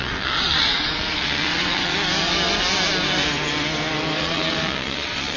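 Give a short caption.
Vintage motocross motorcycles racing past.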